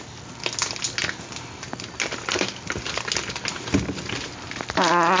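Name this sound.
plastic bag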